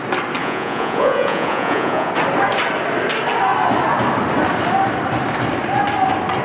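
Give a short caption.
Ice hockey play in an arena: sticks and puck clacking and knocking, skates on the ice, and voices calling out across the rink.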